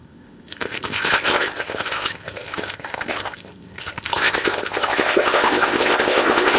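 Muddy water splashing and sloshing in a plastic tub as a small toy dump truck is swished and dunked through it by hand, starting about half a second in, dipping briefly midway, then louder in the second half.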